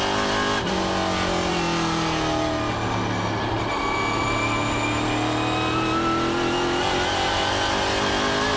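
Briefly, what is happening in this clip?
Pro stock race car's V8 engine heard from inside the cockpit at racing speed, lap after lap. Its pitch climbs steadily under full throttle, drops sharply as the driver lifts for the turns.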